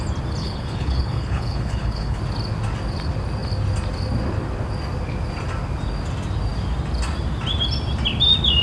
Maribor, Melje - flagpoles and wind
another one, more subtle variations of the rattling and squeeking flagpoles, some construction sound from far away, and more wind.
(tech: SD702, AT BP4025)